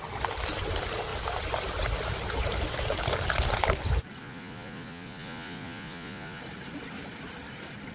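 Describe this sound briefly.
Shallow stream trickling over stones, a steady watery hiss whose level shifts abruptly a few times. It grows louder.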